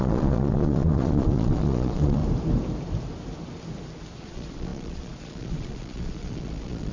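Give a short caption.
Thunderstorm.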